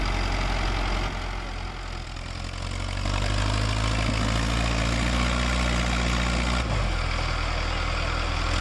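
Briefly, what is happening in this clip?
Mahindra Arjun 555 DI tractor's diesel engine revving hard under load while its rear tyres dig in soft sand to haul a loaded trailer out.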